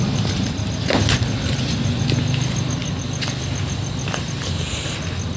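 A cricket chirping in a steady, fast pulse, faint over a low background hum. A few light clicks sound through it, the loudest pair about a second in.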